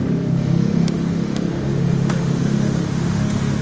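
A motor engine running steadily at idle, with a few faint clicks.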